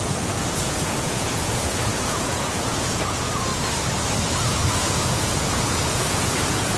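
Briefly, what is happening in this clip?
Sea surf washing up on a sandy beach, a steady rush of breaking waves.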